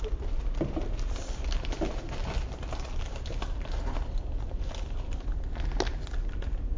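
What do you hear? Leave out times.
Soft rustling and scattered light clicks of small handling movements, over a steady low hum.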